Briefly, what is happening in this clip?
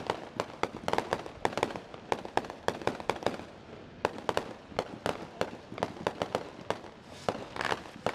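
Fireworks display.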